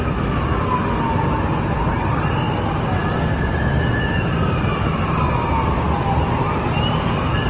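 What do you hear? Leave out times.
Emergency vehicle siren wailing in the street below.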